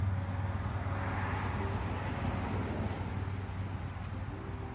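A passing vehicle's engine noise swells and fades about one and a half seconds in, over a steady low hum and a constant high-pitched insect drone.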